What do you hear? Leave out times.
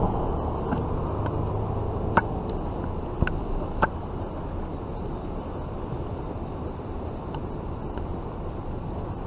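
Spinning reel being cranked to wind in a hooked fish, with a few sharp clicks over a steady outdoor rushing noise.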